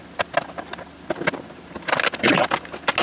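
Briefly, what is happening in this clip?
Screwdriver clicking against the plastic back casing of a Dell LCD monitor as its screws are backed out: a few sharp single clicks.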